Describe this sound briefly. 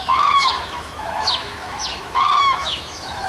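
A flock of common cranes calling in flight on spring migration.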